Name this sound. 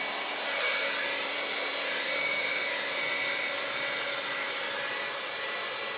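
hair dryer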